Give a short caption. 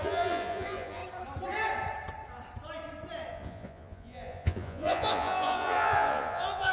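A football being kicked and bouncing on artificial turf.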